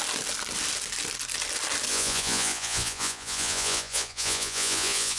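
Clear plastic packaging crinkling and rustling as hands unwrap a cross stitch kit and slide it out of its plastic sleeve. The crackling is busy and irregular, then dies away near the end.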